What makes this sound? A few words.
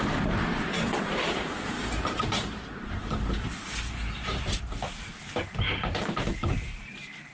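handling noise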